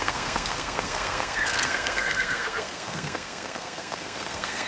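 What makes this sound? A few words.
horse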